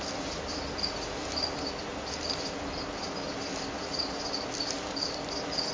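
Cricket chirping: short high chirps repeated about three times a second, over a steady low hum, with a few faint clicks.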